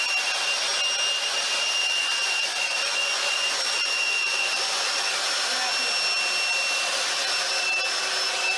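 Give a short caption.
Vacuum cleaner motor and fan, taken out of the cleaner and fitted in a steel shroud as a blower, running at full speed: a loud, steady high whine over a rush of blown air.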